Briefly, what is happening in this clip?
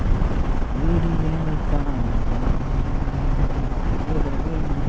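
KTM 390 Adventure's single-cylinder engine running steadily at highway cruising speed, its note wavering slightly, under a heavy low rumble of wind on the microphone.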